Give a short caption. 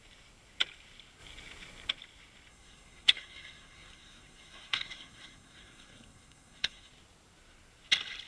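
A hatchet chopping a hole in ice.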